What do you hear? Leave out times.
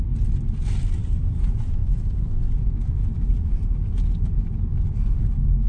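Steady low rumble of road and engine noise inside the cabin of a 2022 Mitsubishi Xpander Ultimate CVT driving along at a constant pace.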